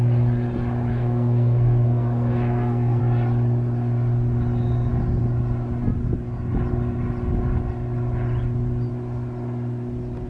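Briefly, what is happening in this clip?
Steady engine hum held at one constant pitch.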